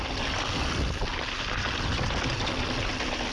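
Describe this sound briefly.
Mountain bike riding fast down gravel and dirt trails: tyres rolling over loose stones and dirt under heavy wind rumble on the camera's microphone, with frequent brief dips in the noise.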